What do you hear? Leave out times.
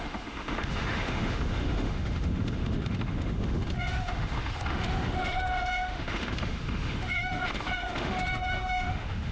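Mountain bike running fast down a rough dirt trail: a steady rumble of tyres and wind on the mount.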